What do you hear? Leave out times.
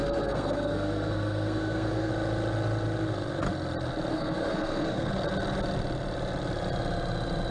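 Ural sidecar motorcycle's flat-twin engine running under way, heard close up from the bike with road and wind rush.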